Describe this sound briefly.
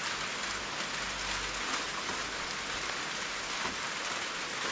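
Steady rain falling on surfaces, with scattered louder drops, and a low rumble that comes and goes underneath.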